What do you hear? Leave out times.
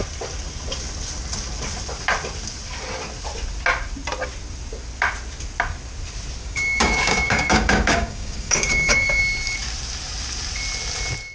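Shrimp sizzling in hot olive oil and chopped garlic in a frying pan.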